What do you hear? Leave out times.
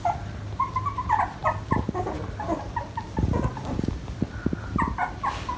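Three-week-old puppies whimpering and squeaking: a long run of short, high, faint little cries, coming in quick clusters.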